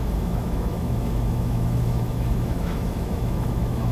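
Steady low hum and rumble of a lecture room's background noise, with no speech.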